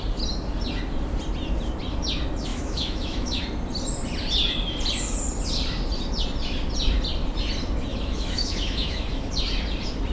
Cologne, An der Linde, Deutschland - Sparrows and tits
Sparrows and tits singing in the garden, enjoying a mild and sunny spring day
Cologne, Germany, 4 March 2014, ~11:00